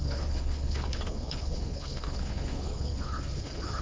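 A bird calling with short, harsh, arched calls, twice near the end, the start of a series that keeps going. Before it, a few light clicks over a steady low rumble.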